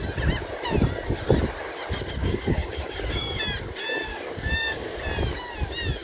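Birds calling over and over: short, arched, honking calls, several a second, loudest around the middle, over irregular low thumps and rumbles.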